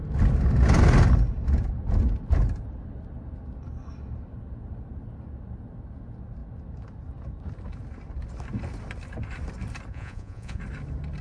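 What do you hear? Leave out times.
Road and engine noise of a moving car heard from inside the cabin.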